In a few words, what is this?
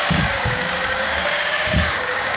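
robot gear motor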